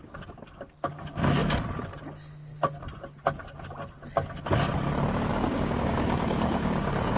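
Small Yamaha outboard motor being pull-started in neutral: a pull on the starter cord about a second in, a few sharp clicks, then the engine catches a little before five seconds in and runs steadily at idle.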